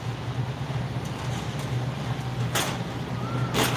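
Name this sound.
shopping cart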